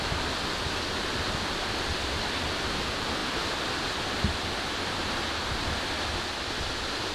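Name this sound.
waterfall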